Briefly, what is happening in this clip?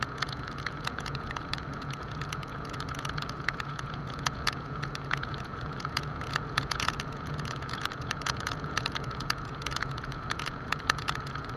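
Honda motorcycle engine running steadily at cruising speed on a wet road, with wind and road noise and scattered raindrops ticking against the action camera.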